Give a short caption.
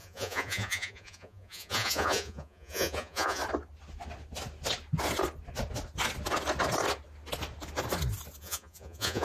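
Small items (hair ties, pens, lip balms, coins) being picked out of a wooden drawer and set down by hand, making irregular clicks, light clattering against the wood and rustling.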